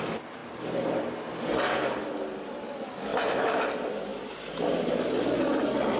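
Jaguar F-Type R's supercharged V8 through a decatted Capristo exhaust, revved in two short blips and then held at higher revs for about two seconds near the end.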